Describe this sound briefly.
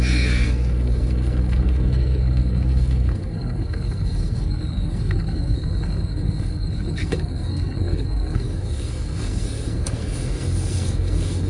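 Car cabin rumble from the engine and tyres while driving on a snow-covered road.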